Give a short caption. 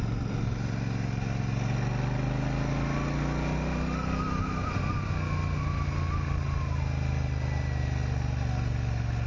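Royal Enfield Super Meteor 650's 648cc parallel-twin engine under way.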